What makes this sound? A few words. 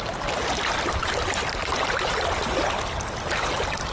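stream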